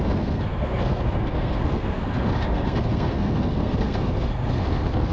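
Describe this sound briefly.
Steady rumble of a moving passenger train on the rails mixed with wind rushing over the microphone, heard at an open carriage window.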